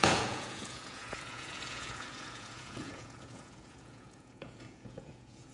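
Broth poured into a hot pan of fried onions and cracked peppercorns sizzles with a sudden loud hiss about a third of a second in. The hiss fades over the next few seconds to a quieter sizzle while a wooden spatula stirs the pan sauce, with a few light knocks near the end.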